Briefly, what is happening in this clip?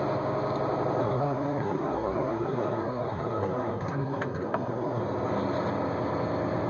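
Steady engine and road noise heard from inside a vehicle driving on a highway, with a few faint clicks.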